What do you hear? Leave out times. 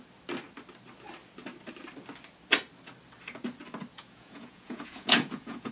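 Scattered light clicks and taps of hand tools and plastic trim parts being handled, a few of them sharper.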